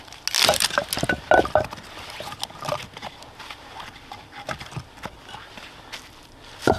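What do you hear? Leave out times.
Hatchet being batoned through a log.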